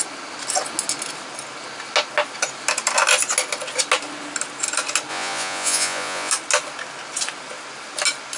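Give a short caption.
Irregular light metallic clicks and clinks of stainless-steel tong parts, washers and pins being handled and fitted together by hand, with pliers working at a pin.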